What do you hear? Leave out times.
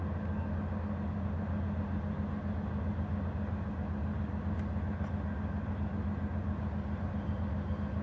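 Diesel freight locomotives' engines running with a steady low drone.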